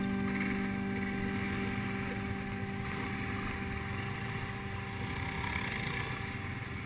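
ATVs running, faint and slowly fading, with a steady engine hum under the noise, cut off suddenly near the end.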